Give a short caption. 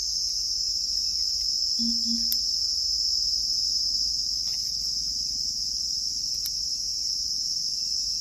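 Steady, high-pitched drone of insects calling without a break.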